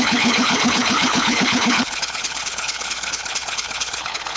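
Small single-cylinder engine converted to run on compressed air, running with a loud, even beat of about six pulses a second. About one and a half seconds in, the sound cuts to a quieter, faster ticking beat from another air-converted engine.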